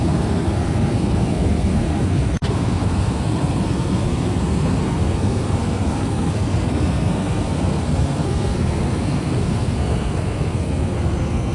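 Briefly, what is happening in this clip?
A waterfall and rapids in muddy flood, with a steady roar of rushing water.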